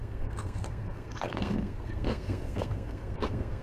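Close-up chewing of a raw carrot stick: irregular wet crunches as it is bitten and ground between the teeth.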